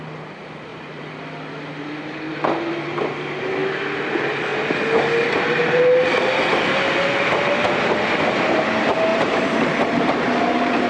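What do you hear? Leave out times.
Wakayama Electric Railway 2270-series 'Tama Densha' electric train pulling away. Its traction motors whine, rising steadily in pitch as it gathers speed, while its wheels click over rail joints. It gets louder as it passes close by.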